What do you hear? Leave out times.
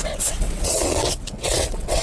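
Slurping rice noodles and chicken broth from a cup, a series of hissy slurps.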